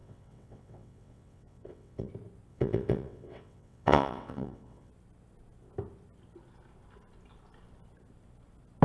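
Plastic knocks and clunks from handling a blender cup and a plastic water jug, with liquid poured from the jug into the cup over cut fruit. Two loud clunks stand out, one about four seconds in and one near the end.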